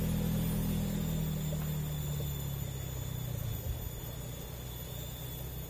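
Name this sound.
vehicle engine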